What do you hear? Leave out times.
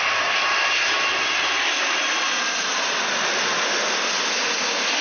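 Boeing 787 Dreamliner on landing approach passing low overhead: jet engine noise with a faint whine in it swells, is loudest mid-way, and eases off as the plane moves away.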